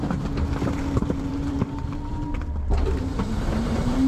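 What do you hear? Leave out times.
Front-load garbage truck's engine speeding up to drive the hydraulic packer, holding a steady high pitch.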